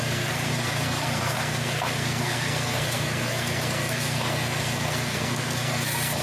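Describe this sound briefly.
A steady low mechanical drone, unchanging throughout, under a faint hiss with a few scattered small ticks.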